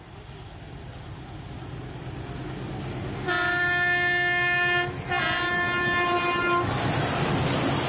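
An Indian Railways diesel locomotive hauling a goods train approaches, its rumble growing steadily louder. Its multi-tone air horn then sounds two long blasts with a short break between them. After that the locomotive passes close by with loud engine and wheel noise.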